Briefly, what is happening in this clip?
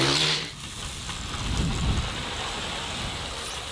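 Dirt bike engine held at high revs as the bike passes at speed.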